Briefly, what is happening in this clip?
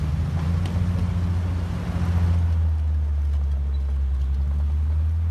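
Heavy WWII German tracked armoured vehicle's engine running with a deep rumble, its pitch rising and falling as it revs.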